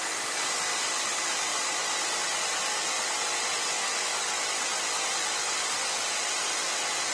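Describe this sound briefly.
Multi-barrel rotary minigun firing one long continuous burst, the shots so fast that they run together into one steady sound.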